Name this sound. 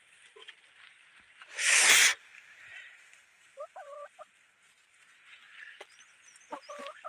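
rooster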